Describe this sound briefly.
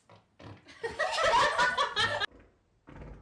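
A small child blowing raspberries against someone's arm, buzzy lip-fart sounds mixed with laughter, in two loud stretches.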